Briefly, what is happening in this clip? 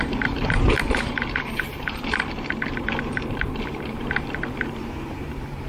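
Giant Trance X 29 full-suspension mountain bike rolling along a dirt singletrack, with a quick, uneven run of sharp clicks and rattles from the bike.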